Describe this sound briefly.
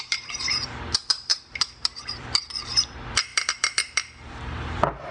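Metal spoon stirring melted butter in a small ceramic ramekin. The spoon clinks against the dish's sides in quick runs of light, ringing taps, with short pauses between the runs.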